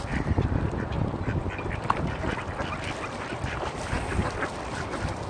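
Mallard ducks quacking in short, scattered calls over a low background hiss, with one brief sharper note about two seconds in.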